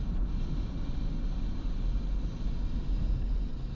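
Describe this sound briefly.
A car driving, heard from inside the cabin: a steady low rumble of engine and tyre road noise.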